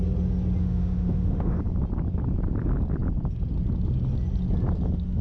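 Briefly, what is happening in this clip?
Jeep Grand Cherokee SRT8's Hemi V8 idling steadily with a deep rumble, heard from a camera mounted on the car.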